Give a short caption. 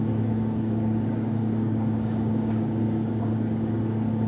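Steady hum inside a Stockholm Metro C14 subway car, holding one even pitch throughout, with a few faint clicks.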